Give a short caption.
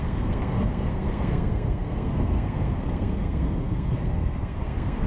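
Steady, loud wind rumble buffeting a helmet-mounted camera's microphone as a road bike rides at speed in a group.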